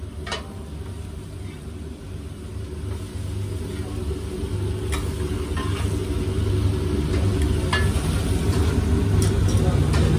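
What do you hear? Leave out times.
Steady low rumble of a working street-food kitchen, with a few light clicks.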